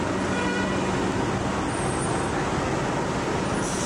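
Steady city street traffic noise: the mixed hum of cars and taxis moving through a busy intersection.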